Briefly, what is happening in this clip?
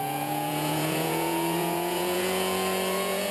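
Supercharged Honda K24A2 four-cylinder in an EP3 Civic Si doing a full-throttle dyno pull.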